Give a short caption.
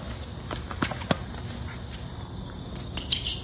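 Tennis point on a hard court: irregularly spaced sharp pops of racquets striking the ball and the ball bouncing, with footsteps on the court surface.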